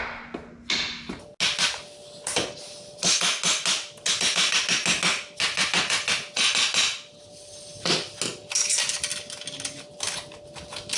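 Irregular metallic clinks, taps and knocks as the greased rear axle and wheel are fitted back onto a Honda CRF450 dirt bike, with a faint steady hum underneath from about one and a half seconds in.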